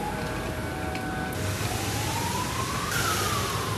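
Emergency vehicle siren wailing, its pitch rising slowly and then falling again, over the steady noise of city street traffic.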